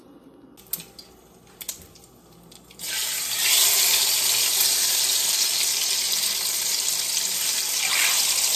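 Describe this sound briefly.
A few faint clicks.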